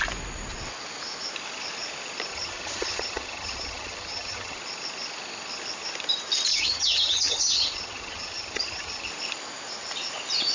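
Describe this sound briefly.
Outdoor insect chorus.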